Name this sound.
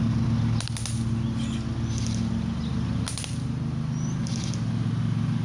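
airsoft gun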